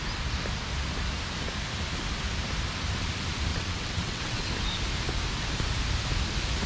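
Steady outdoor noise: a low, fluttering wind rumble on the microphone with an even hiss over it, and a few faint, brief high chirps.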